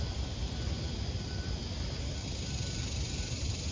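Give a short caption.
Outdoor garden ambience: a steady low rumble and a faint steady high hum, with a few light rustles and a tap from hands working at a metal garden arch.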